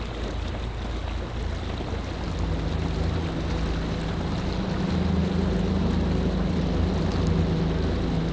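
Outboard motor of a bass boat running at speed, its pitch stepping up about two and a half seconds in as it gets onto plane, with water rushing along the hull.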